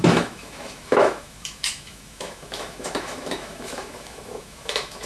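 Tape along the edge of a cardboard box being cut open with a small hand tool: a few sharp clicks and scrapes, the loudest about a second in, with lighter scratching between them.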